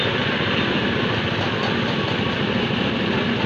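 Motor-driven sugarcane juicer running steadily while stalks of cane are fed between its steel rollers and crushed, a loud, even mechanical drone with a rapid low pulsing.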